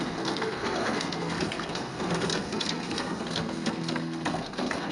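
Nickel-size hail falling hard in a storm: a really loud, dense, unbroken clatter of countless small impacts.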